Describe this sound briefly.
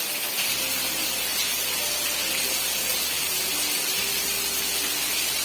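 Heavy rain pouring down in a dense, steady hiss.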